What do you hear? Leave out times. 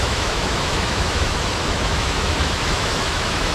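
Waterfall: falling water in a steady, even rush.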